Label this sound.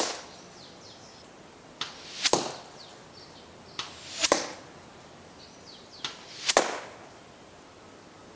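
arrow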